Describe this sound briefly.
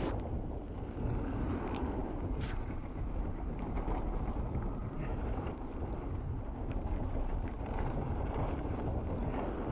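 Wind buffeting the microphone of a camera on a mountain bike descending a wet trail, over a steady low rumble of tyres and bike, with a few sharp clicks and rattles.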